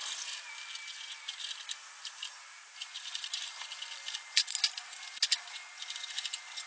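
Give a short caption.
Hand file scraping burrs off the U-joint cap bores of a Dana 60 front axle shaft yoke, in short uneven strokes with sharp metallic clicks.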